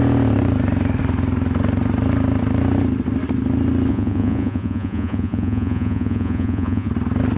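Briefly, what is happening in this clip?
Yamaha XTZ 750 Super Ténéré's parallel-twin engine running at a steady throttle while riding a rough dirt track, with frequent knocks and clatter from stones and bumps.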